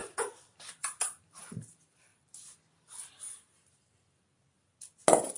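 Irregular sharp clicks and clinks, then a denser, louder clatter lasting under a second about five seconds in.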